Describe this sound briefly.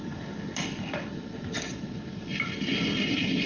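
Small metal hand tools clinking and clattering as they are picked up and put down on a workbench.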